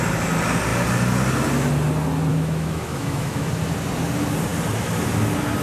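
Ram pickup truck's engine running at low revs as the truck rolls slowly forward, a steady low engine note that swells slightly for a moment about one to two seconds in.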